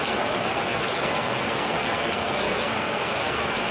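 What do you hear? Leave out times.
Heavy rain falling steadily on tiled roofs and the ground: a dense, even hiss of rain with a fine patter of drops.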